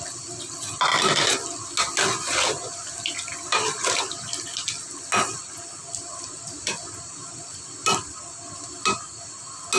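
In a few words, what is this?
spoon stirring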